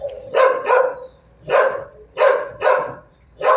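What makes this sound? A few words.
dog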